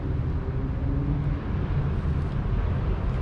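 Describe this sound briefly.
Road traffic: a steady low rumble of motor vehicles.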